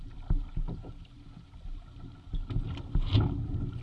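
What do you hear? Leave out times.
Water slapping and splashing against the hulls and amas of a Hobie Tandem Island sailing kayak under way in choppy water, over a steady low rumble of rushing water and wind. Two louder splashes come late on.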